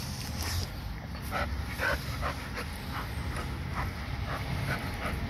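American Pit Bull Terrier panting in short, quick breaths, about three a second, starting about a second in.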